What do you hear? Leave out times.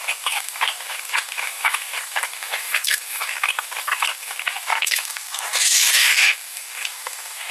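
Close-miked eating of spicy cockle bibimbap: wet, crackly chewing with many small mouth clicks, and a plastic spoon scraping and scooping rice in a ceramic bowl.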